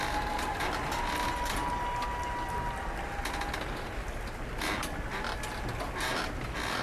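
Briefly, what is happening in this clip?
Machinery running steadily.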